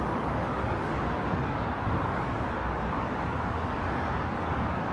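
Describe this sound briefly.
Road traffic on a wide city street: a steady wash of passing cars.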